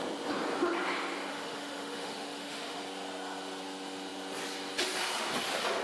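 Vertical packing machine with an auger powder filler running: a steady motor whir with a hum of several even tones, growing louder and noisier from about five seconds in.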